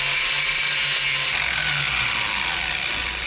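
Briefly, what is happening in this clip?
Angle grinder spinning up and cutting into a steel knife blank clamped in a vise, its motor pitch wavering as the disc bites the steel.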